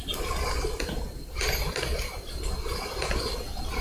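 A few scattered, faint clicks from a laptop keyboard being worked at, over a low steady hum.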